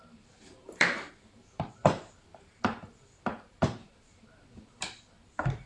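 Red-handled long-nose pliers handled at a cable end and laid on a tabletop: a series of about eight sharp, irregularly spaced knocks and clacks.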